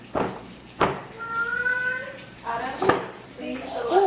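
A baby vocalising: one drawn-out, even-pitched coo or squeal of about a second, then a shorter bit of voicing, with a few sharp knocks in between.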